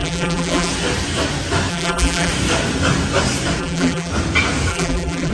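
Train moving at low speed, heard from the open doorway of a carriage in a concrete underpass: a steady low rumble with a repeated clatter about three times a second, and a short high squeak about three-quarters of the way through.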